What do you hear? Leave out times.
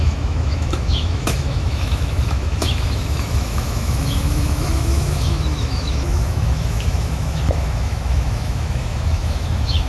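Outdoor park ambience: a steady low rumble with scattered short bird chirps above it.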